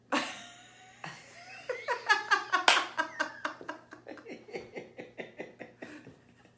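A woman laughing: a rapid run of laughs that peaks about one and a half to two and a half seconds in and trails off.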